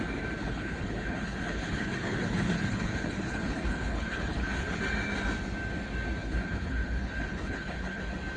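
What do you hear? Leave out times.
BNSF freight train of covered grain hopper cars rolling past, steel wheels clattering over the rail joints in a steady clickety-clack, with a steady high-pitched whine over the rumble.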